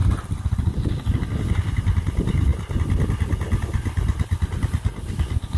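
A small vehicle engine idling with a low, uneven rumble.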